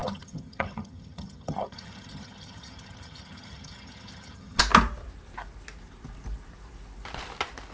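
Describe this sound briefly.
Spicy boneless chicken feet sizzling in a frying pan, with a run of sharp clacks as they are stirred.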